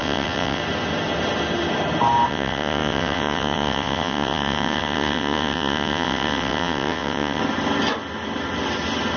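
Syil C6-B mini CNC lathe running, its spindle turning a brass workpiece under the tool, a steady machine sound made of many steady tones. A brief higher tone comes about two seconds in, and the sound dips briefly about seven and a half seconds in.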